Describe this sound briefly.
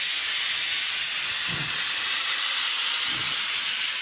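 Steam locomotive 6960 Raveningham Hall, a GWR Modified Hall 4-6-0, starting away: a loud, steady hiss of steam from its open cylinder drain cocks.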